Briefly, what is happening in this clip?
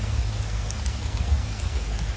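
Steady rain falling, an even hiss with a low rumble underneath and a few scattered drop ticks.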